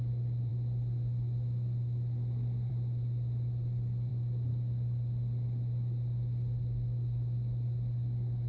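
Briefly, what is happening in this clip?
Steady low hum from inside a moving car, recorded by a dashcam. It holds one unchanging pitch throughout, with faint road noise beneath it.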